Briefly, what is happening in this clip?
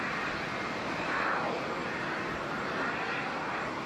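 Boeing 737-800 airliner's jet engines running at high power for takeoff, a steady even noise.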